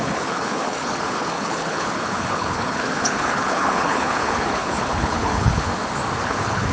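Outdoor field ambience: a steady hiss with a faint, thin high tone, and low wind buffets on the microphone from about four and a half seconds in.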